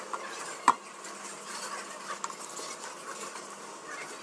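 A few light clicks and knocks, the sharpest just over half a second in, over a faint steady background.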